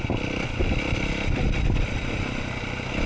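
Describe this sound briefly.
Dirt bike engine running and rising and falling in pitch as it is ridden over a rough trail, with frequent sharp knocks and rattles from the bike over bumps.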